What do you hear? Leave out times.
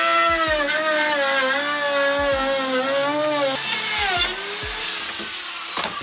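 Handheld router with a straight bit trimming excess siding board flush.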